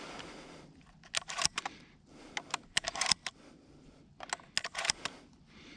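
A sharp knock, then footsteps crunching on dry leaves and a dirt road, coming in three short clusters of crisp clicks and crunches.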